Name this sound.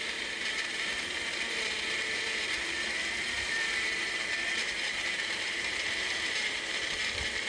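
blender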